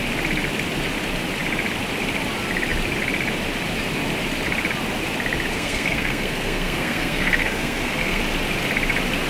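Frogs calling: short pulsed croaks repeating irregularly, about once a second, over a steady outdoor hiss.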